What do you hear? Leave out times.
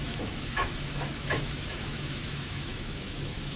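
Food sizzling as it is stir-fried in a wok, with the clinks and scrapes of a spatula against the pan.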